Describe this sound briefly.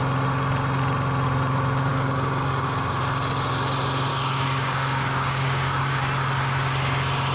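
MX2 aerobatic aircraft's piston engine and propeller running steadily at a nearly constant pitch, heard from inside the cockpit during display flying.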